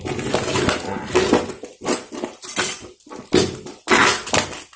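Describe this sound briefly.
A long parcel wrapped in brown packing tape and plastic is handled and torn open by hand: irregular rustling, crinkling and tearing with sharp light clicks and knocks.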